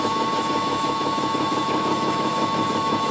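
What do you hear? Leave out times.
An 80 mm indexable-insert face mill turning in a vintage Karger lathe's spindle and milling across a metal block. It makes a steady whine of several pitches over an even rough cutting noise. This is a light final pass taken to improve the surface finish.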